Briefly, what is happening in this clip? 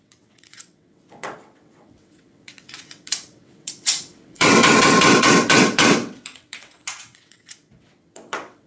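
Weihrauch HW94 blank-firing pistol shooting blank cartridges in rapid strings with its muzzle in a foil-covered box.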